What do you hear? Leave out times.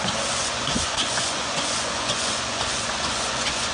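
Small plastic hand brush sweeping crumbs off drafting paper in quick, repeated swishing strokes.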